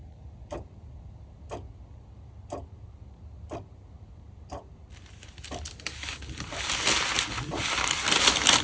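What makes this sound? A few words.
clock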